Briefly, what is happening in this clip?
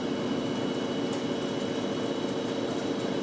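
Pama large horizontal boring and milling machine cutting the face of a large valve body under coolant spray: a steady machine hum with several held whining tones over a steady hiss.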